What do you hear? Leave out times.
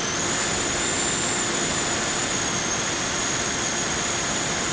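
Electric motor and propeller of an FPV Raptor model plane in flight, heard through its onboard Mobius action camera: a steady high whine over a heavy rush of wind noise.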